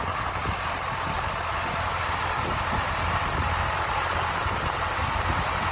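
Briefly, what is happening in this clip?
Iseki 725 four-wheel-drive tractor's diesel engine running steadily under load as it pulls a seven-disc plough through paddy soil.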